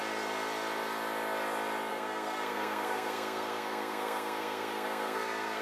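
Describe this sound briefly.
John Deere 100-series riding lawn mower engine running steadily while the mower is driven, now staying running properly after its fuel and tank vent hoses were blown clear.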